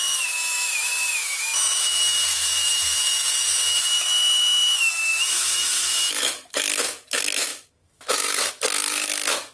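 Cordless drill-driver running in one long whine whose pitch wavers slightly, then several short trigger bursts as screws are driven into the display's wooden mounting frame.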